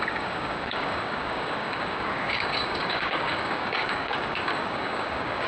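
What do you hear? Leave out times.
Barn owl's claws clicking and scraping on the wooden nest box as it lands on the landing board and hops back up.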